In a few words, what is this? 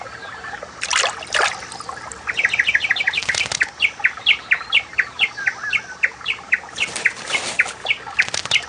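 bird chicks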